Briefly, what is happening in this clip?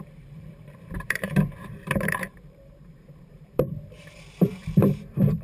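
Big-game rod and reel being worked against a hooked fish at the stern of a boat: irregular sharp knocks and thumps of gear and handling, with a few short stretches of hiss. Underneath is the low, steady running of twin outboard engines in gear.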